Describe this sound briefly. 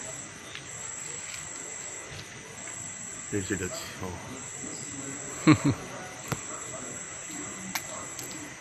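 Crickets trilling high and steadily, in long pulses with short breaks.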